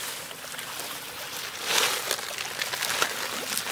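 Pond water splashing and sloshing, with many small splashes, from feed crates being moved in the water and hungry fish feeding at the surface. A louder burst of splashing about two seconds in.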